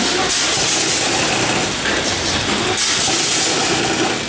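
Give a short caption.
Multihead weigher and bagging machine running on cat food kibble.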